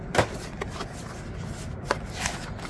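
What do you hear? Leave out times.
A black cardboard Kizer knife box being opened by hand: scattered light taps and clicks with soft rustling as the lid and inner packaging are handled.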